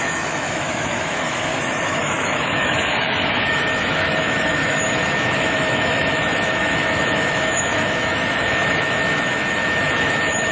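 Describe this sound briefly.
Stainless-steel industrial date dicing machine running: a steady mechanical noise of motor, conveyor and cutters, with a steady whine in two pitches on top.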